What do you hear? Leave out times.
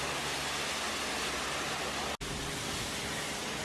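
High-pressure water spraying from a self-service car-wash wand onto a car: a loud, steady hiss with a steady low hum underneath.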